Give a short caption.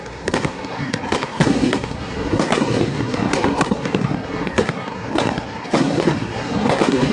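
Mad Ox T-Rex 500-gram fireworks cake firing its shots: sharp bangs of shells bursting overhead, with crackle breaks.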